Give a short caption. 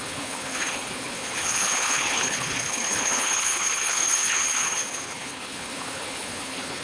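Automatic glass bottle washing machine's motor-driven rotating brush station running with a steady machine hum.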